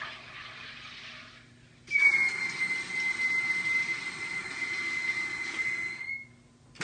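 SodaStream soda maker forcing CO2 into a bottle of water. A soft hiss comes first; about one and a half seconds in, a loud hiss with a steady high-pitched whistle runs for about four seconds. A sharp click follows near the end.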